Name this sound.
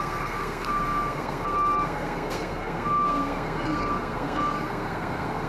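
reverse alarm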